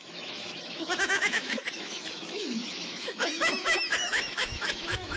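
A woman laughing in two bursts of quick, breathy pulses, about a second in and again from about three and a half seconds.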